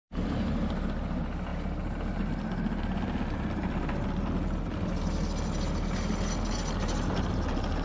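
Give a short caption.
Case TV450 compact track loader's diesel engine running steadily and close, with the broad mechanical noise of the machine working its forks.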